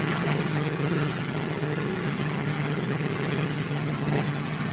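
Many mopeds and small motorcycles running together at low speed in a packed pack, a steady, dense engine noise. A brief knock sounds about four seconds in.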